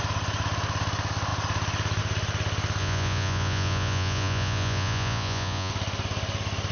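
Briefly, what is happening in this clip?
High-pressure car-wash pump running steadily under the hiss of a water jet spraying a car body.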